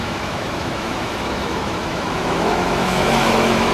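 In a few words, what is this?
motor vehicle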